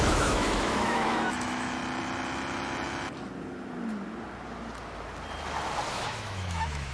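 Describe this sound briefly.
Film soundtrack of a Ford GT40 race car.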